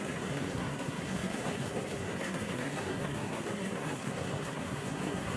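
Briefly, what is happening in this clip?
Rice combine harvester's diesel engine running at a steady, unchanging pitch, with a dense mechanical noise over it.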